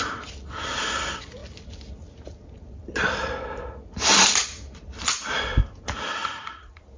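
SIG P229 DAK pistol being checked clear: the slide is worked by hand, giving several short metal-on-metal sliding rasps. About five seconds in there is one sharp metallic click, followed by a dull thump.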